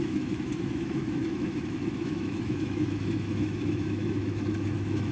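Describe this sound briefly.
Kubota DC70 combine harvester's diesel engine running steadily under load while it cuts and threshes lodged rice, a constant low drone with a steady hum beneath.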